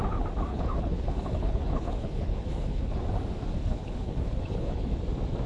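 Wind buffeting the microphone: a loud, gusty rumble. About three and a half seconds in, a handheld metal-detector pinpointer gives two faint short high beeps.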